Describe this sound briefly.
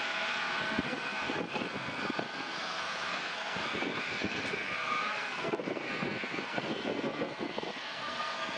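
Bombardier CRJ regional jet's engines running at idle.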